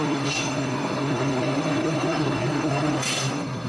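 GOMACO GP3 slipform paver running steadily at close range, a machine hum with a thin steady whine. Two brief metallic clinks ring out, about half a second in and again near the end, as steel bars knock in the paver's bar inserter.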